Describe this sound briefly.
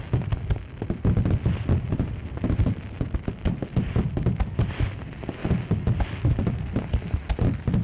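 Aerial fireworks display: a continuous barrage of shell bursts.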